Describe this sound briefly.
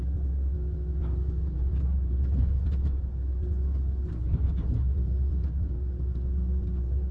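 Amphibious excavator's diesel engine running steadily under working load, heard from the cab as a low drone. Short cracks and scrapes come through a few times as the bucket tears through brush, roots and mud.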